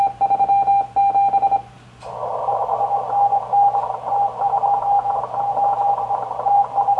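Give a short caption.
Morse code from a Yaesu FT-1000MP transceiver calling CQ on the 40 m band: a steady, fairly high tone keyed fast in dots and dashes.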